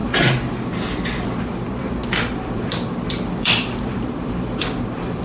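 Jelly cube slime being poked and pressed with fingertips, giving a handful of sharp little pops at irregular intervals, the loudest a little past halfway.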